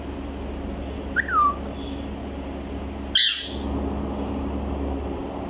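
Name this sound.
parakeet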